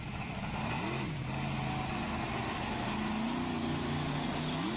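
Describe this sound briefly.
Monster truck engine revving hard and easing off again and again, its pitch rising and falling with each burst of throttle, with a few brief breaks in the sound.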